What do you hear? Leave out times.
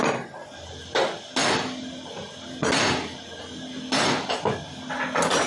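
Metal parts of a Bedford truck starter motor being dismantled on a workbench.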